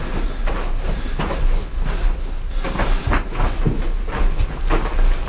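Footsteps crunching on a loose rock and gravel floor, an uneven step about every half second, over a steady low rumble.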